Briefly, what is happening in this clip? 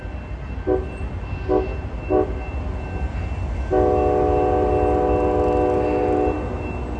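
Diesel locomotive air horn sounding ahead on the tracks: three short blasts.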